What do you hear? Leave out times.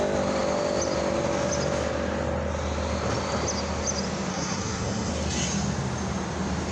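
Road traffic.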